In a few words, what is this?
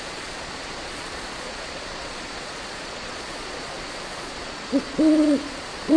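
owl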